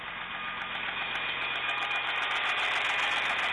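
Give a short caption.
Kenworth W900L's Detroit diesel engine idling steadily, still warming up about a minute after a cold start.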